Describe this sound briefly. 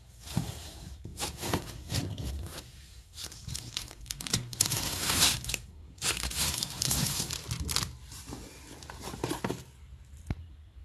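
Cardboard boxes and paper craft supplies rustling and scraping as a hand rummages through them, in irregular bursts of papery noise.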